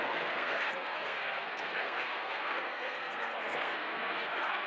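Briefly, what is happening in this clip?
Bombardier CRJ700 regional jet's twin tail-mounted turbofan engines running as it rolls along the runway, a loud, steady rush of jet noise.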